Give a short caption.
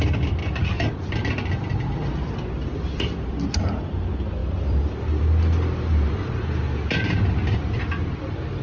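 Steel ladle knocking and scraping against a large iron wok.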